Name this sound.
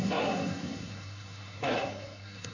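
keystone jack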